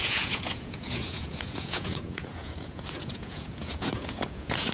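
Paper raffle slips being handled and unfolded: rustling and crinkling, with a few sharp clicks in between.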